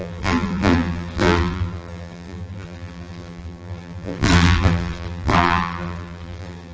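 Sparring strikes landing with sharp, echoing thuds: three in quick succession, then two louder ones about a second apart.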